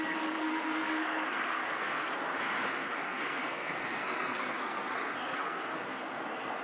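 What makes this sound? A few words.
electric train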